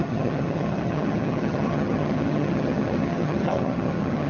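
Steady running rumble and hiss heard inside an R160 subway car as the train rolls into a station, with a faint click about three-quarters of the way through.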